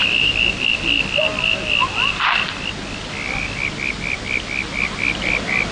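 Night ambience: a small animal calling in a run of short, high chirps about four a second, which pauses briefly and resumes slightly lower. A single sharp click comes about two and a half seconds in.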